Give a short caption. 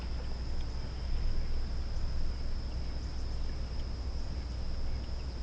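Lakeside dawn ambience: a steady high-pitched insect drone over a low rumble.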